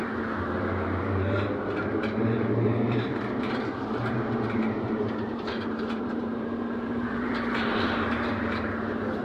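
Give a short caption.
Cabin noise of a ZiU-682G trolleybus under way: steady running and road noise with a constant hum, swelling louder a few times as it drives.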